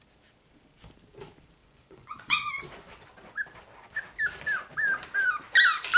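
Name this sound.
puppy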